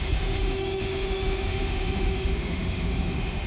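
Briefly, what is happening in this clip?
Steady hum and hiss of a powered-up Mazak Quick Turn Nexus 350 CNC lathe, with one constant tone held throughout.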